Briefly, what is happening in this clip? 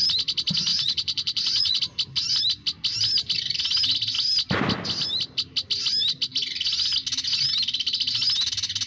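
Olive-backed sunbird lure call played through a loudspeaker: rapid, high chirping that repeats without a break.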